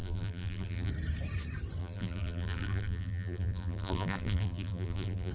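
Boat's engine idling with a steady low rumble, with a few faint knocks near the end.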